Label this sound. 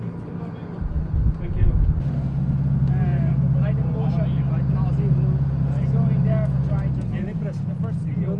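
boat engine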